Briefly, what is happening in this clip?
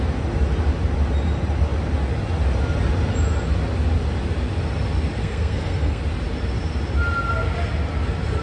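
Long-distance passenger train running slowly alongside a station platform, a steady low rumble and rolling noise heard from an open carriage window.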